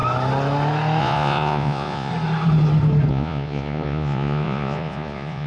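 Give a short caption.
Subaru Impreza's engine revving up and down as it is driven hard through tight turns, with tyres squealing and skidding.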